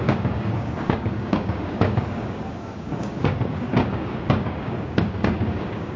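Aerial fireworks shells bursting at a distance: a rapid, irregular string of about fifteen sharp bangs, some only a fraction of a second apart, over a continuous low rumble.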